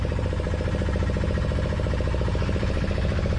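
Fishing boat's engine running steadily, with a fast, even chugging pulse.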